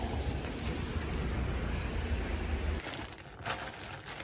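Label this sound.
knife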